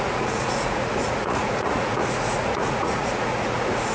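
Marker writing on a whiteboard: faint rubbing strokes with several short, light taps as the letters are formed, mostly between one and three seconds in.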